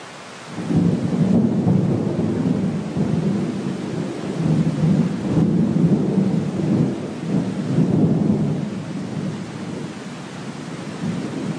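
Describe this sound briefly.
Steady rain hiss under a thunderstorm.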